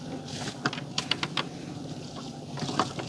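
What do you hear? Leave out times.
Steady low hum of a small fishing boat on the river.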